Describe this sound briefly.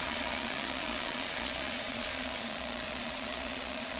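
A large 21-inch by 80-inch engine lathe running steadily, its motor and headstock gearing giving a constant hum with a few steady tones over a noisy whir.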